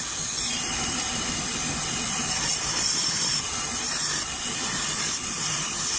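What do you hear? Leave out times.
Scattered clicks of a ratchet wrench turning bolts on a Chevy T5 transmission.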